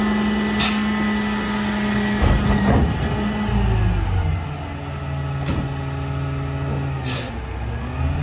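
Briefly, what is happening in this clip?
Rear-loader garbage truck's diesel engine running, revving up and down repeatedly as the hydraulic packer cycles, with metal clanks.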